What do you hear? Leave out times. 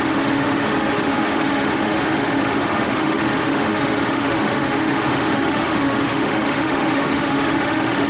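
Brown & Sharpe horizontal milling machine running steadily, its spindle turning a small drill fed into an aluminum knob to drill a shallow pin-spanner hole.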